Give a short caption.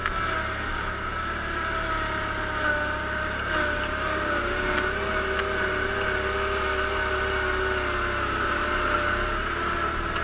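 Wards Twin 20 garden tractor's engine running steadily as the tractor drives along, with a whine whose pitch wavers slightly.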